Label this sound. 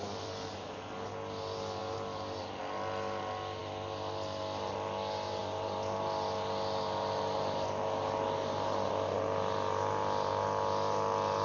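engine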